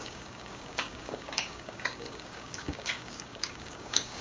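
Irregular soft clicks and smacks of close-miked eating and food handling: mouth sounds and a ketchup packet and paper wrapper being handled.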